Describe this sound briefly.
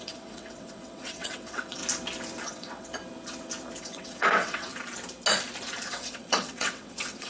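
A utensil mixing a wet ground-chicken, egg and onion meatball mixture in a bowl: soft wet stirring.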